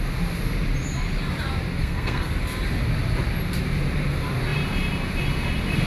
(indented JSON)
{
  "title": "Chéngdū Rd, Wanhua District, Taipei City - soundwalk",
  "date": "2012-11-15 14:00:00",
  "description": "Soundwalk, Binaural recordings, Sony PCM D50 + Soundman OKM II, ( Sound and Taiwan - Taiwan SoundMap project / SoundMap20121115-19 )",
  "latitude": "25.04",
  "longitude": "121.51",
  "altitude": "16",
  "timezone": "Asia/Taipei"
}